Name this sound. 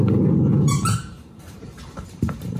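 dog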